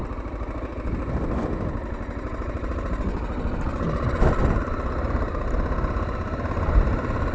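Single-cylinder 589cc engine of a Honda XL600R dirt bike running steadily as the bike is ridden slowly over a rough grass and mud track, with a brief louder burst about four and a half seconds in.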